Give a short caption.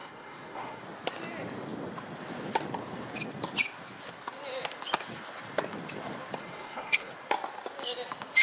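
Sharp pops of a tennis ball being struck by rackets and bouncing on a hard court, at irregular intervals throughout.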